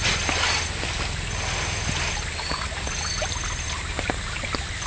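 Water trickling and dripping as a wet plastic sheet is lifted and handled in a shallow bamboo fish trap, with scattered small crackles and drips.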